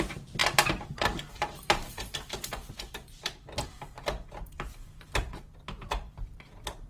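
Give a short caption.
Irregular clicks, taps and clatter of hands working inside an open desktop PC case, re-seating the graphics card in its slot and handling the cables.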